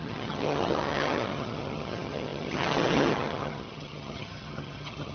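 Small waves washing up onto a sandy beach in two surges, the louder one about three seconds in, with some wind noise on the microphone.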